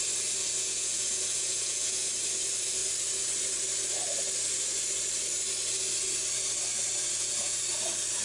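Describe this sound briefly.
Kitchen tap running steadily into a stainless steel sink while dishes are scrubbed by hand.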